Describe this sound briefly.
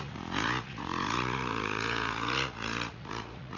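Off-road motorcycle engine revving up and down with the throttle, easing off briefly a few times.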